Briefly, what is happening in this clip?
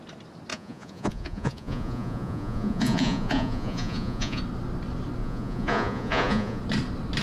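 Torque wrench ratcheting on the front brake caliper bolts as they are tightened to 70 foot-pounds: several short bursts of light metallic clicks and tool clinks over a faint steady hum.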